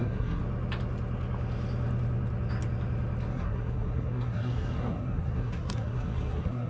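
Steady low drone of a party fishing boat's engine running, with a few light clicks.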